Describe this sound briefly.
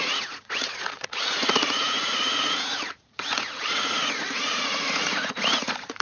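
Power drill turning a bulb-planting auger bit down into the soil beside an earth anchor to loosen it; the motor whine wavers in pitch and stops briefly several times.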